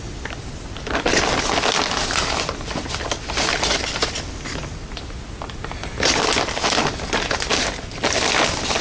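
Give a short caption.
Plastic Ziploc bag crinkling in irregular spells as raw chicken strips are tossed in breading inside it.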